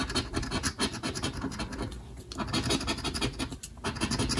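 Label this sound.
scratch-off ticket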